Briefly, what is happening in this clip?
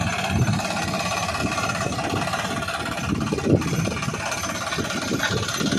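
John Deere 5038 D tractor's diesel engine running under varying load as it drives a borewell pipe-lifting winch.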